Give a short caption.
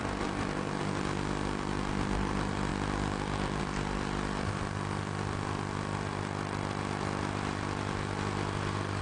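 A steady low mechanical hum made of several held tones, with no distinct knocks or bangs.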